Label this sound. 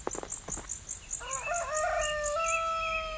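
chicken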